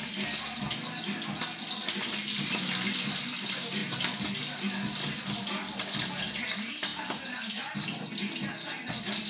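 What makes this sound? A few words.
frying fish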